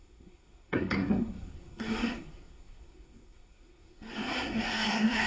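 A steel bar rubbed back and forth on a flat abrasive stone, a dry rasping scrape, lapping the machined face to show its high and low spots. A couple of short strokes come in the first half, and a steady run of scraping starts about four seconds in.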